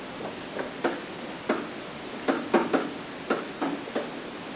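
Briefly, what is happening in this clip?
Pen tapping and clicking on an interactive whiteboard as words are handwritten on it.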